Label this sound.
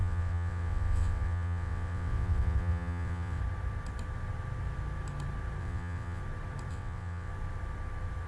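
computer mouse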